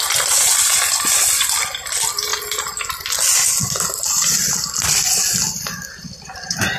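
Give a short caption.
Pumpkin flowers frying in oil in an iron wok: a steady sizzle with fine crackling.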